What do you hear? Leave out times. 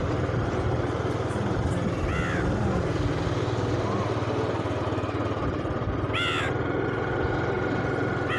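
Motor scooter engine running steadily while riding.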